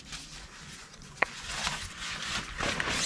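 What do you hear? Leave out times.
Irregular rustling and scuffing from camping gear being handled and packed away.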